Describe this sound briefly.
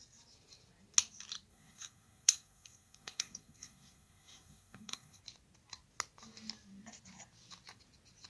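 Plastic LEGO bricks being handled and pressed together by hand: irregular small clicks, snaps and scrapes.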